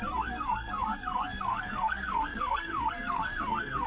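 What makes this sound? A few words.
siren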